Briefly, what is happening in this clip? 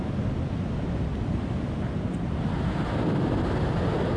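Sea surf washing in.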